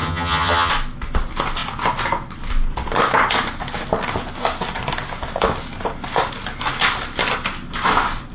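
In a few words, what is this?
card pack wrapper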